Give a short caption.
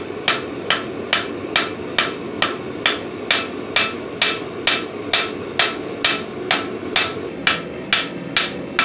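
Hand hammer striking a red-hot mild steel bar on an anvil.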